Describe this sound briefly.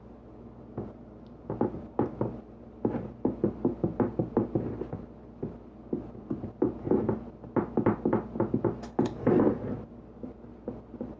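A pie pan knocking and rattling on the countertop as hands press a buttery crumb crust into it.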